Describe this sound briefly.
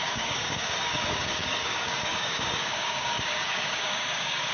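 Sawmill vertical band saw running steadily through white meranti timber, a continuous mechanical rush with steady high tones. Its hiss changes a few times as the feed and load shift.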